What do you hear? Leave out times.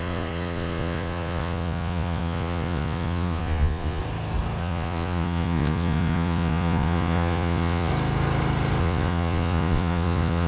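Toro TimeMaster 30-inch walk-behind mower's engine running steadily while the self-propelled mower drives itself off the truck.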